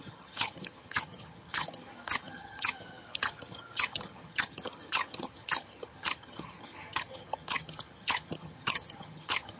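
Close-miked chewing of chicken in red chili sambal, heard as wet mouth clicks and smacks in a steady rhythm of about two a second.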